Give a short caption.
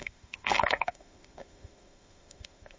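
Water sloshing and bubbling against a camera held underwater at the surface.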